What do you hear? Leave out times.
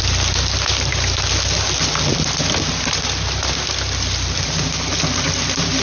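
Ford 8N tractor's four-cylinder engine running steadily while it drags a tamarack log through dry brush between two stumps. Over the engine come many sharp crackles and snaps of limbs and brush breaking.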